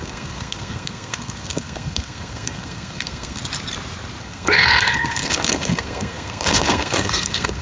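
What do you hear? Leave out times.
Mostly quiet.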